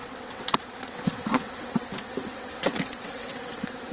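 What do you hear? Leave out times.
A colony of African honeybees (Apis mellifera scutellata) buzzing steadily at an open hive, with scattered sharp knocks and clicks as the wooden hive boxes are worked.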